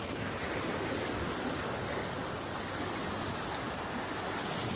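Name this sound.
waves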